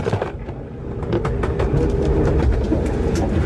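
Low rumble with many scattered clicks and knocks: handling noise from a camera being carried and moved about while walking.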